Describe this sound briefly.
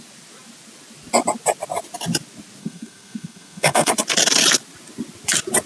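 Ballpoint pen scratching across lined notebook paper as it draws, in four short bouts of strokes with pauses between. Faint.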